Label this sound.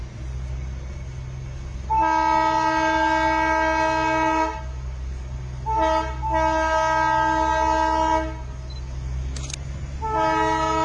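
train horn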